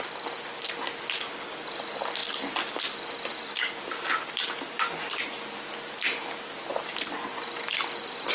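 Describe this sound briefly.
A person chewing a mouthful of biryani rice and chicken close to the microphone: irregular wet chewing and lip-smacking clicks.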